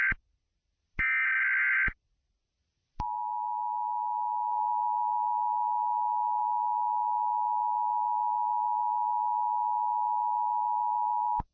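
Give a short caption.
Emergency Alert System tones.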